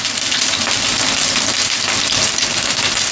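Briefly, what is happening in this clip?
Flour-coated chicken pieces shallow-frying in oil in a nonstick frying pan: a steady sizzle thick with fine crackling, as wooden chopsticks turn the pieces now and then.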